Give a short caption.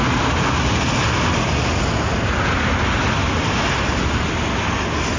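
Steady rushing rumble of a Boeing 747-8's four GEnx jet engines as the airliner comes in on final approach, mixed with wind buffeting the microphone.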